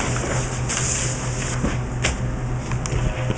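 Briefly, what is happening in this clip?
Sheets of sketch paper rustling and crinkling as they are handled and a page is turned.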